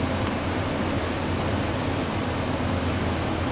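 Dry-erase marker squeaking and scratching across a whiteboard in many short strokes as words are written, over a steady low room hum.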